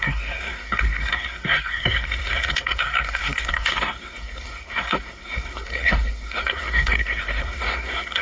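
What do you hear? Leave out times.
Mountain bikes moving on a gravel forest trail: tyres crunching over grit and the bikes rattling, with sharp knocks now and then and a low wind rumble on the bike-mounted camera's microphone.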